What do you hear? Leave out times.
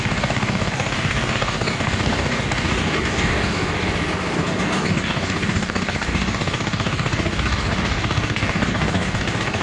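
Twin engines of a motorized outrigger fishing boat running steadily under way, a loud continuous drone. The owner says the engines are worn out for lack of maintenance.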